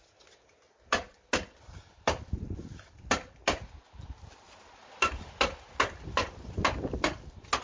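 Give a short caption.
Hammer strikes tacking 30-pound felt paper to a wall, sharp single blows.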